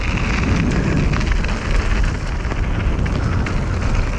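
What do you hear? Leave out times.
Wind buffeting the microphone and the rumble of a mountain bike's tyres on a rough downhill trail during a descent.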